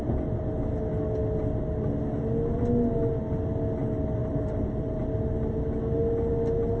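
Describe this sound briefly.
Road sweeper driving.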